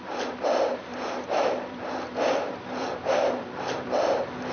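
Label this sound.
breathing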